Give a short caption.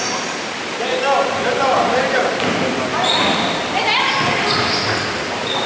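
Dodgeball game on a wooden sports-hall court: players shouting and calling out over one another, with balls bouncing and thudding on the floor now and then, all echoing in the large hall.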